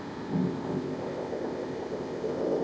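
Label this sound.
train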